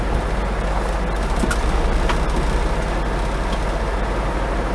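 Steady low engine rumble and cab noise of a semi truck creeping at walking pace, picked up by a dashcam inside the cab, with a couple of faint ticks about two seconds in.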